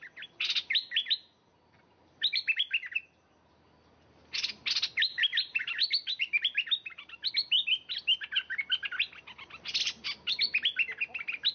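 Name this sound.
bulbul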